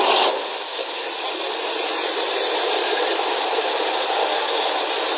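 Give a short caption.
T-72 tank ploughing through a snowy stream: engine noise mixed with churning, splashing water, heard as a steady noisy rush in a thin old recording.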